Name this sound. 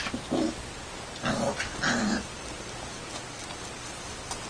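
puppies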